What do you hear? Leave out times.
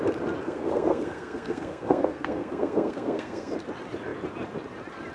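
Indistinct voices of several people talking, with wind noise on the microphone.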